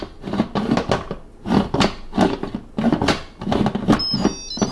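Instant Pot lid being seated and twisted on the pot: repeated plastic-on-steel clunks and scrapes, several a second, as it is worked round into its locked position, with a few faint high squeaks near the end.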